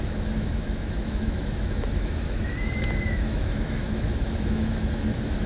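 Hurricane wind and heavy rain: a steady rushing noise, heaviest in the low end, with a faint steady hum underneath and a brief faint high whistle about halfway through.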